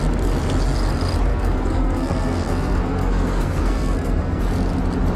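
Boat engine running with a steady low drone, under a wash of wind and water noise.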